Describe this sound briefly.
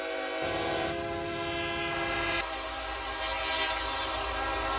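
Diesel locomotive air horns sounding chords of several notes, one blast after another, each new one starting abruptly. One horn drops slightly in pitch just before the next takes over. Under the horns is the low rumble of the passing trains.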